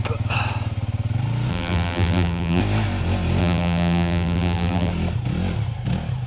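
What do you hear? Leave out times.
Dirt bike engines idling steadily.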